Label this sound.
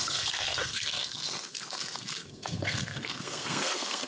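water splashing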